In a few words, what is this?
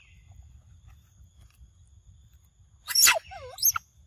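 monkey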